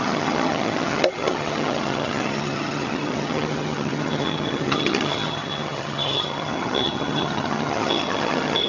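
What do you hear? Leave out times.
Street ambience at a roadside stall: steady traffic noise with background voices.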